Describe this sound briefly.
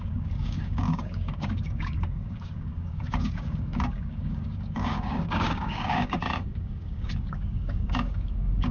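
A boat's engine drones steadily and low. Scattered knocks and scrapes sound over it.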